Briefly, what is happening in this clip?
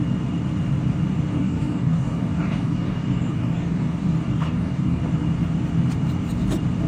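Steady low rumble of background noise, unchanging throughout, with a few faint ticks.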